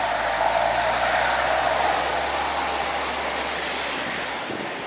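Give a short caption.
A road vehicle passing nearby.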